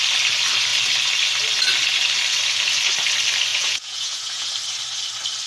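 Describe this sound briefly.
Whole tilapia frying in hot oil in a small pan.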